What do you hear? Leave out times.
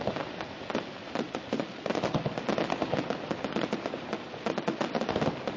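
Aerial fireworks bursting.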